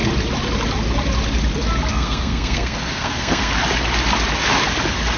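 Fountain water trickling and running steadily into a shallow stone basin. A little past halfway, a child's foot kicks through the water and splashes.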